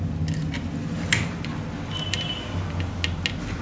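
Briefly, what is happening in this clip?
Scattered light clicks and taps from handling a TV power-supply circuit board, over a steady low hum.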